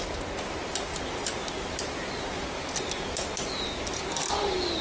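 Scattered light metallic clicks and ticks, roughly one every half second to a second, as a nut and bolt are worked by hand to fasten a rubber mud flap to a motorcycle's crash guard bar.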